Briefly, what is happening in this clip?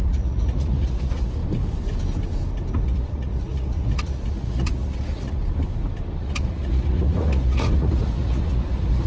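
Car driving on a wet, flooded road, heard from inside the cabin: a steady low engine and road rumble with tyre noise, and scattered short clicks throughout.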